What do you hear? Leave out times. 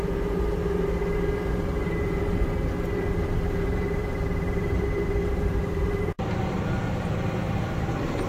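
Diesel engine of a skid steer loader with a grapple bucket running steadily, with a steady high tone over the engine.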